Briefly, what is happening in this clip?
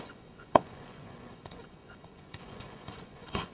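Sharp knife cutting into a thin crate-wood board, giving irregular short crunches and cracks.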